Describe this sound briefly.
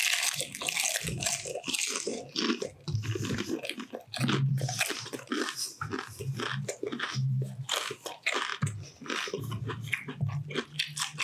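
Close-miked crunching and chewing of crispy deep-fried pork intestine (chicharon bulaklak), a dense run of crackling bites throughout.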